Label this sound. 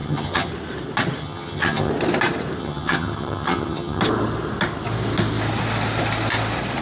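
hammer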